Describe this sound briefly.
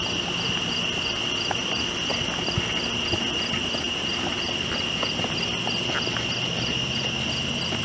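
Night-time chorus of crickets.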